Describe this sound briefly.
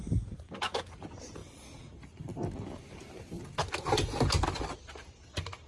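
A pickup truck door unlatches with a click and swings open.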